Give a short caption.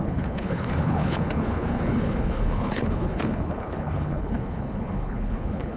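Steady outdoor background noise with a low rumble, broken by a few short, sharp clicks.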